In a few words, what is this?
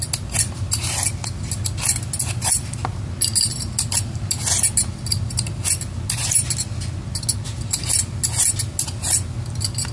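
vegetable peeler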